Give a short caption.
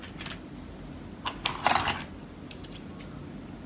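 Foil seasoning sachets for instant yakisoba being torn open, crinkled and squeezed out, a run of sharp crackling rustles in several bursts.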